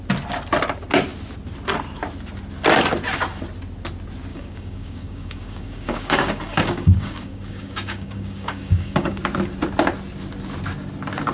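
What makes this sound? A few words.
pencil box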